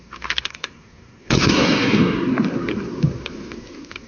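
A single shot from a .308 Winchester Bergara B-14 HMR bolt-action rifle with a radial muzzle brake, about one and a half seconds in, its report trailing off over about two seconds. A few faint clicks come just before the shot.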